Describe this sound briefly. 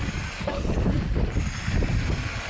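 Wind buffeting an action camera's microphone while a mountain bike rolls fast downhill over a gravel trail, with tyre rumble and rattles from the bike coming and going in uneven surges.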